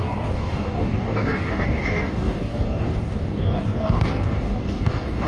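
Street ambience: a low steady hum of traffic with voices of passers-by, broken by two quick sharp thumps about three and a half seconds in and another a second later.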